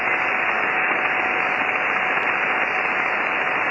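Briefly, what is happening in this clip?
Steady hiss of 20-metre band noise from a Kenwood TS-480 HF transceiver's receiver, tuned to an empty stretch between single-sideband transmissions, with a faint steady whistle running through it.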